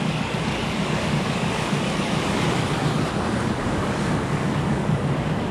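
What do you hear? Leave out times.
Steady rush of sea waves and wind around a small boat on open water, with wind buffeting the microphone.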